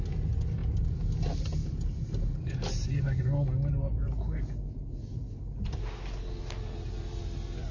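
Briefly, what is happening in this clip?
Inside a Toyota Camry on the move.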